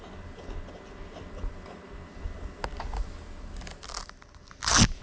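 Handling noise from a landed FPV drone resting on a countertop with its motors stopped: scattered clicks and light scrapes, then one loud scraping crunch about four and a half seconds in.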